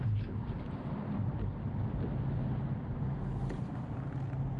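A multi-tool blade cuts through a corrugated plastic pool vacuum hose, giving a few faint scraping clicks over a steady low rumble.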